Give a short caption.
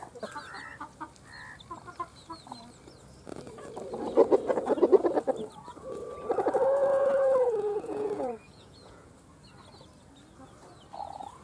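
Chickens clucking in short calls throughout.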